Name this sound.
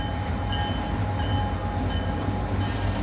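diesel locomotive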